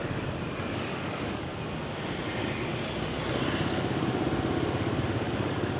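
Busy street traffic: motor scooters and cars passing close by in a steady run of engine hum and road noise, growing a little louder about halfway through.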